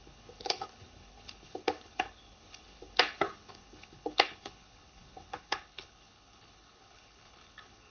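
Old metal coins being picked up and set down on a hard table: a series of light clicks and taps, often in quick pairs, stopping about five and a half seconds in.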